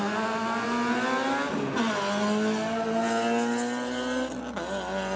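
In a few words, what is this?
car engine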